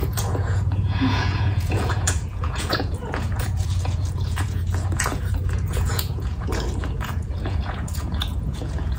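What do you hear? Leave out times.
Chewing and biting of steamed squid and lettuce, with many short wet mouth clicks and smacks and a few louder crunchy bursts. A steady low hum runs underneath.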